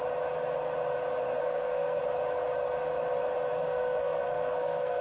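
BIBO Touch X 3D printer running as a print gets under way: a steady whine over an even hiss.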